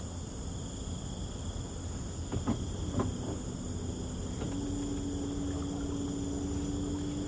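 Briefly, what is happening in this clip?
Night insect chorus: a steady, high-pitched trilling that keeps up without a break. Fainter, shorter tones and calls come and go underneath it.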